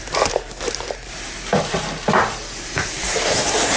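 Plastic bag crinkling and foam packing being handled in a cardboard box, with three sharp knocks about two-thirds of a second apart near the middle.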